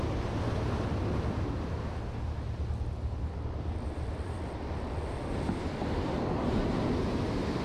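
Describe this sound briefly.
Ocean surf breaking and washing over jetty rocks, the rush of water swelling and easing several times as each wave comes in.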